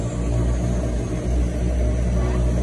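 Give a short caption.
DHC-6 Twin Otter's turboprop engines and propellers running, heard from inside the cabin: a loud, steady drone with a faint high whine that rises and falls in pitch.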